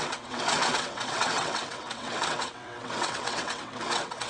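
Singer domestic sewing machine running, stitching the second side of a buttonhole in zigzag on buttonhole setting 3 while the fabric feeds on its own. Its loudness swells and eases a few times as the speed changes.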